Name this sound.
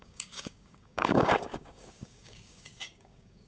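knife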